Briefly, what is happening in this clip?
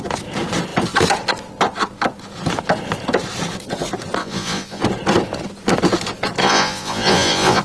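Irregular clicks, taps and knocks of hand tools and metal parts being handled while a part is worked loose from a car engine.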